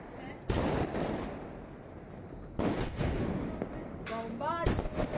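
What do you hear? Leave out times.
Fireworks going off: a string of sharp bangs from shells bursting in the air, coming in clusters at irregular intervals.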